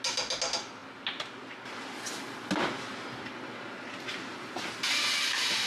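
Kitchen counter handling sounds: a quick run of small clicks near the start, a single sharp knock a little under halfway through, and a steady scraping hiss for about the last second.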